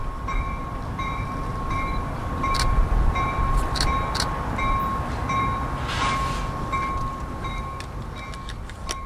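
A railroad warning bell ringing steadily at about two rings a second, over a low rumble with a few sharp clicks. It fades out over the last few seconds.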